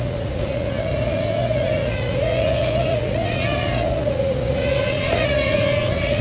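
Traxxas QR-1 mini quadcopter's four electric motors and propellers whining faintly, the pitch wavering up and down as the throttle changes.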